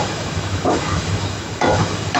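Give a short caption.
Spatula knocking and scraping against a non-stick frying pan while stirring shredded cabbage: about six sharp taps, roughly in pairs.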